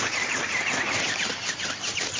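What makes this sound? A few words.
ornithopter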